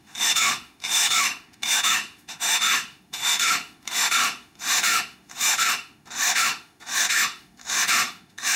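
Three-cornered needle file rasping across the steel teeth of a fine 22-PPI saw, one short stroke per gullet at just under two strokes a second, evenly repeated: sharpening a new saw tooth by tooth.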